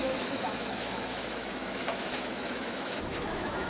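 Steady outdoor street noise on a rainy street, with a few faint voices and light clicks.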